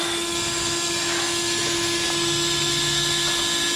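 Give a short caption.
A steady hum.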